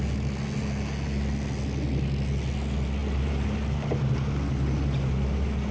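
Boat engine running steadily at trolling speed, a constant low drone, with water washing past the hull.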